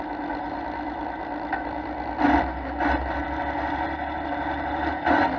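Competition pulling tractor's diesel engine running at idle on the start line, with two short louder bursts about two and a half seconds in. It opens up and grows louder near the end as the pull begins, blowing black smoke.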